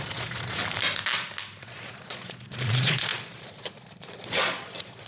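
Black plastic shipping mailer crinkling as it is handled and pulled open by hand, in several sudden bursts, the loudest a little before the end.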